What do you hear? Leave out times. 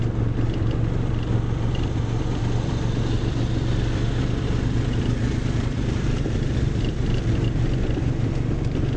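A road vehicle's engine running at a steady cruise, a constant low hum over road and wind noise.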